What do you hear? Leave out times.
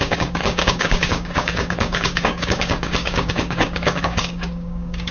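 A deck of tarot cards being shuffled.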